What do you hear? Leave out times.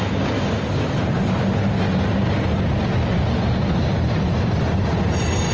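Freight train cars rolling past in a steady, loud rumble of steel wheels on rail.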